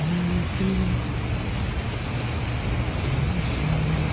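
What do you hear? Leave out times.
Heavy rain pouring onto standing floodwater, a dense steady hiss.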